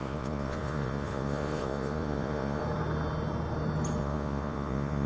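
A steady, distant low rumble with a faint hum in it.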